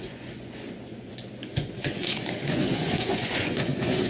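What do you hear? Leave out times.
A knife cutting through packing tape on a cardboard box.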